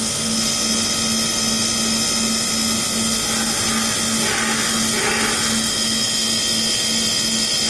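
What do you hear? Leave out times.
Ultrasonic cleaning tank running: a steady high-pitched whine and hiss from the transducers driving the water, over a low pulsing hum.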